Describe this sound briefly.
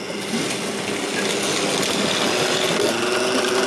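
Model railway trains running: the small electric motor of a locomotive whirring with a wavering hum as its speed changes, and the wheels rattling along the track with sharp single clicks over rail joints and points.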